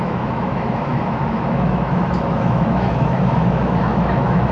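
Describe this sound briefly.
Singapore Downtown Line metro train running at speed through a tunnel.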